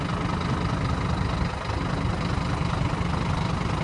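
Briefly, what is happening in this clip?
Scania P230 truck's five-cylinder diesel engine idling steadily, a low even rumble.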